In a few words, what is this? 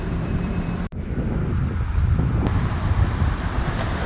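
traffic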